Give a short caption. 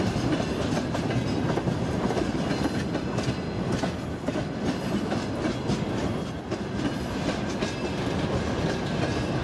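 Freight train of tank cars and open gondola wagons rolling past close by at steady speed: a loud, continuous rumble of steel wheels on the rails with frequent knocks.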